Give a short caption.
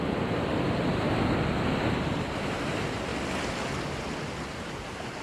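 Sea waves washing and breaking over low rocks.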